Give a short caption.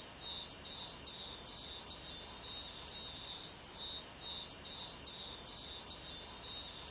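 Steady high-pitched chirring of an insect chorus, like crickets, unbroken throughout, with a faint regular pulse underneath.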